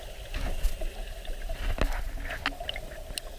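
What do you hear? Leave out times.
Underwater sound picked up through a camera's waterproof housing.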